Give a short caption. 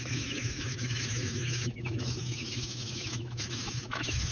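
400-grit sandpaper rubbed by hand along a bare metal string-trimmer shaft: a continuous scratchy hiss, broken by several brief pauses, over a steady low hum.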